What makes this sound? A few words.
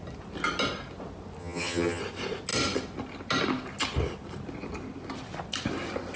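cutlery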